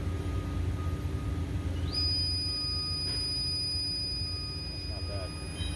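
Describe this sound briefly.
Steady low electrical hum from the induction furnace setup.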